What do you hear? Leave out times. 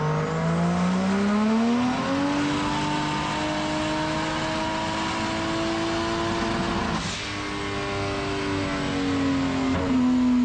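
Turbocharged 2JZ inline-six in a Toyota 4Runner running on a chassis dyno: it holds steady revs with a few small steps in pitch.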